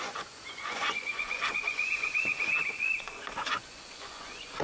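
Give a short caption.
Handling noise of a plastic RV tail light assembly worked against the wall while its wires are fed through into the body: scattered clicks, knocks and rubbing. Short high chirps recur in the background.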